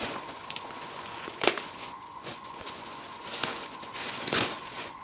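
Clear plastic packaging bag crinkling and rustling as a fabric hydration carrier is worked out of it, in irregular crackly handfuls with a louder crackle about one and a half seconds in and another near the end.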